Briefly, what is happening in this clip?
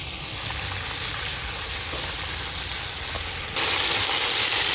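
Chicken pieces sizzling in hot oil in a large aluminium pot, stirred with a wooden spatula.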